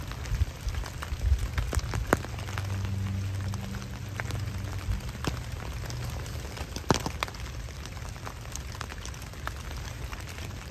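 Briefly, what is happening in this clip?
Rain falling in woodland, with individual drops ticking sharply and irregularly against a steady patter.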